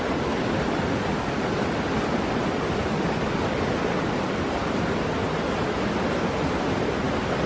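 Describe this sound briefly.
Small waterfall pouring over rocks into a pool.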